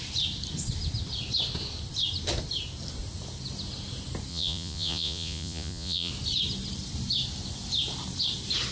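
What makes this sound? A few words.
bird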